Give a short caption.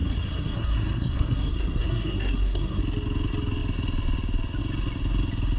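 Dirt bike engine running as the bike is ridden, the revs rising and falling.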